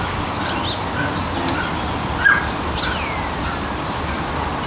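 Small birds chirping now and then over a steady outdoor background, with one short, sharp, louder sound about two and a half seconds in.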